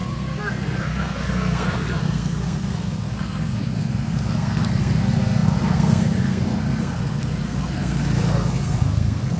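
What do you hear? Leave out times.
Motor vehicles passing over a steady low engine hum. Each one swells and fades.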